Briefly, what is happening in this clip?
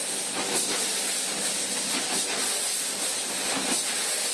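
Rotary premade-pouch packaging machine running: a loud steady hiss with many rapid clicks and clatter and a steady hum.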